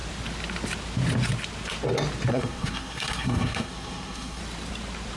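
A few light clinks and knocks as a metal fork is picked up off a ceramic saucer and handled over a cupcake, bunched between about one and four seconds in, over a faint steady room hum.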